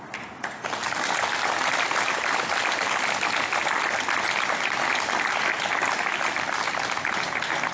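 An audience applauding. The clapping starts about a second in and keeps going steadily.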